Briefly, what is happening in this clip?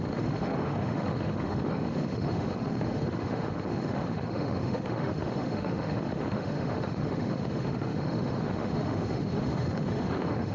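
Steady rush of wind across the onboard camera microphone of a Mini Talon fixed-wing plane in flight, mixed with the running of its electric pusher motor and propeller. A faint steady high whine sits above the rush.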